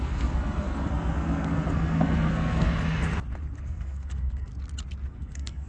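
A steady mechanical rushing noise with a low hum, like a motor running nearby, that stops abruptly about three and a half seconds in; after that, small sharp clicks and rattles of cable connectors and a tool being handled.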